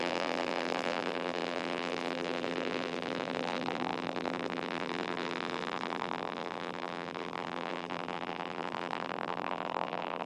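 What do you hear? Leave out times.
Boeing B-52 Stratofortress jet engines spooling down after shutdown: several whines glide slowly downward in pitch under a loud rush that gradually fades.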